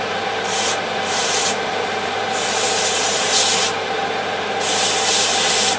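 Aerosol electrical solvent cleaner sprayed in about five short hissing bursts, each starting and stopping sharply, onto a corroded radio tuning capacitor. A fume extractor fan hums steadily underneath.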